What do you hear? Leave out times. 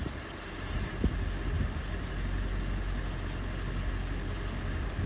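A vehicle engine idles steadily.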